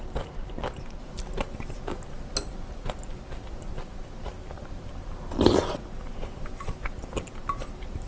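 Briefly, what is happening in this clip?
Close-up eating sounds of boneless chicken feet in spicy broth: wet chewing and small mouth clicks.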